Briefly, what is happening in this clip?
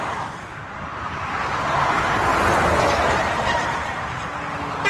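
Motorway traffic going past, with trucks and cars swelling and fading one after another.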